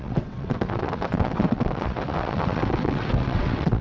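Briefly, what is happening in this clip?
Fireworks going off in a dense, continuous barrage: many sharp bangs in quick succession over steady crackling.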